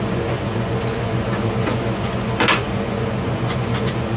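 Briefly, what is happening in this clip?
Scattered metallic clicks and knocks of a screwdriver and hands working on a carburetor.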